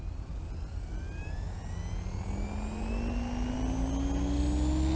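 XLPower 520 RC helicopter spooling up on the ground: a motor and rotor whine that rises steadily in pitch and grows louder toward the end.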